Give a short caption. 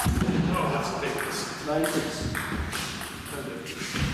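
Table tennis rallies: the celluloid/plastic ball clicking sharply off the bats and the table in quick back-and-forth strokes, with short breaks between points.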